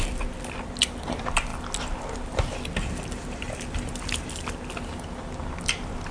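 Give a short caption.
Close-miked chewing and wet lip-smacking while eating spicy chicken by hand, with irregular short clicks and smacks over a faint steady hum.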